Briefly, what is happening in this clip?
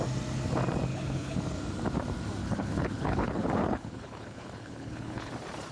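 Motorcycle engine running and road noise, heard from the passenger seat while riding in traffic.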